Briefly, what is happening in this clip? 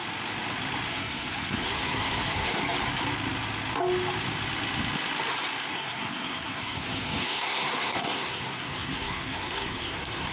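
Diesel dump truck engine running as the truck reverses and tips its load.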